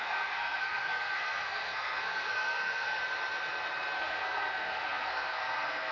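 Model train running past: the steady rolling noise of its wheels on the track, with a steady whine running through it.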